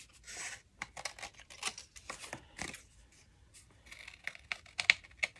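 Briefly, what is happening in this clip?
Scissors cutting through cardstock: a run of short, crisp snips.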